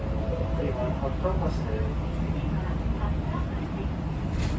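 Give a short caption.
Inside a moving city bus: a steady low rumble of the engine and road, with indistinct voices over it.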